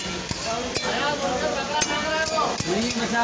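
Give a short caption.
Metal ladles clinking and scraping against karahi woks as curries cook over a wood fire, with a light sizzle. People's voices talk in the background.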